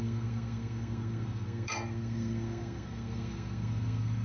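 A swung Tiki Toss ring clinks once against metal, a sharp ringing click about two seconds in. A steady low hum runs underneath.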